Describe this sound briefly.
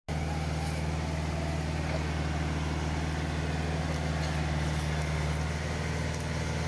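The tractor powering a Hasatsan H 4000 tree shaker runs at a steady speed with a low, even hum while the shaker's clamp head is brought up to a walnut trunk.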